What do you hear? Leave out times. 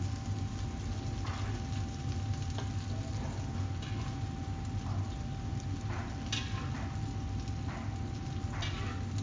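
A wok of sauce cooking over a gas wok burner.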